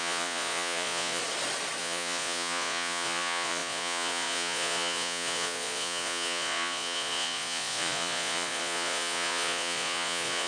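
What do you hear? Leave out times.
Tri-ang model trains running on steel track: a steady rolling noise of metal wheels on rail with a faint, thin, high whine from the motors.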